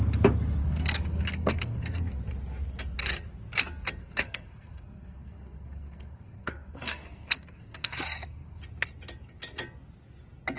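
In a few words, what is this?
impact wrench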